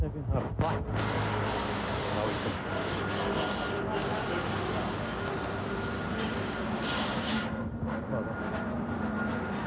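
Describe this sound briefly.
Irregular low thumps from a handheld phone's microphone being jostled while walking.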